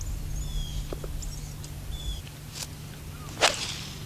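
A 3-iron striking a golf ball off the tee: one sharp, loud crack about three and a half seconds in. Birds chirp faintly in the background.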